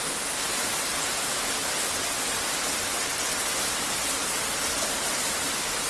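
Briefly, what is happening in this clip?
Steady rain falling, an even hiss with a few louder drops now and then.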